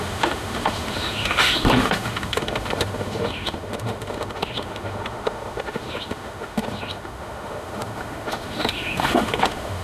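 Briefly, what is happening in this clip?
Scattered clicks and knocks of hands and tools on metal and plastic parts as a scooter carburetor is pushed into its intake manifold and the manifold bolts are started, a few of them sharper and louder than the rest.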